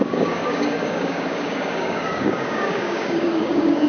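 City street traffic heard from above: a steady wash of vehicle engines, with a low engine drone growing stronger in the second half.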